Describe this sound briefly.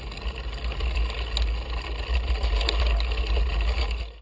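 Hand-cycle being ridden: the chain and drivetrain rattle and click over a steady low rumble of motion, with the front tyre blown out.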